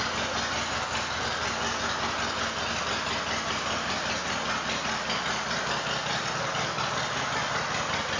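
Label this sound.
motorcycle engine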